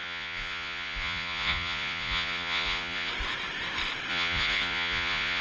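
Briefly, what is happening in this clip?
Surf washing up the beach as a steady hiss, heard through a waterproof camera housing, with about ten sharp knocks at irregular intervals from the housing bumping as the camera swings on its neck cord.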